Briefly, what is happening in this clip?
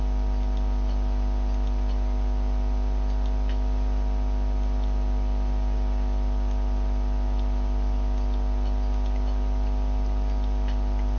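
A steady, unchanging low hum with many even overtones, with faint scattered high ticks over it.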